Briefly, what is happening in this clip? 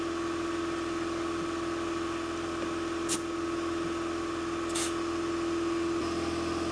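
Air compressor running with a steady hum while a zero-turn mower tire is inflated.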